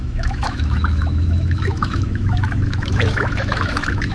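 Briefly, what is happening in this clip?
Water lapping and trickling against the side of a fishing boat.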